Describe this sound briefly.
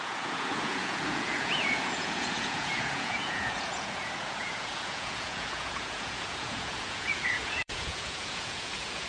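Outdoor ambience of steady rustling, with faint bird chirps here and there.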